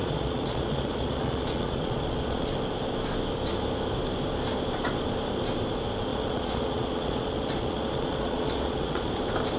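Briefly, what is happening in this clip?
A steady high-pitched whine runs without a break, with faint scattered clicks of a plastic CD jewel case being handled.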